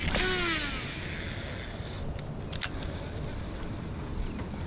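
A cast with a baitcasting reel: the spool whirs as the line pays out, its pitch falling as the spool slows, trailing off as a hiss. A single sharp click comes near three seconds in, followed by a few faint ticks.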